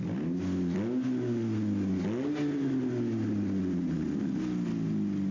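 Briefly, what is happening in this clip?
Chevrolet Cobalt Ecotec inline four-cylinder engine on its first start, running through a temporary downpipe with two catalytic converters.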